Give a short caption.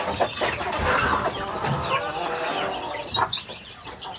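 A small flock of chickens clucking and calling close by, with frequent short clicks and scuffs among the calls.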